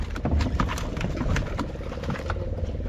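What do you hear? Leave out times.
Irregular light knocks and taps aboard a small fishing boat over a steady low rumble.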